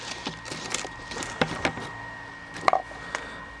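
A few soft, scattered knocks and clicks of handling, over a steady faint hum.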